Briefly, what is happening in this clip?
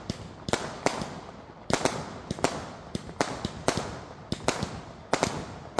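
Fireworks going off.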